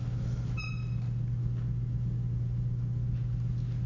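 Steady, loud low hum, with a short high-pitched beep about half a second in.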